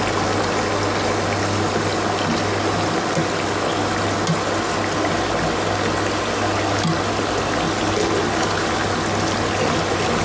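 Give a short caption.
Battered potato slices deep-frying in hot oil: a steady sizzling and bubbling. A few light clicks of a wire skimmer against the pan break through it as the pakoras are lifted out.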